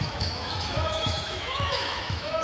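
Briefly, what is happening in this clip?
Gym crowd chatter, with overlapping voices of spectators and players echoing in a large hall, and an occasional basketball bounce on the hardwood floor during a free-throw stoppage.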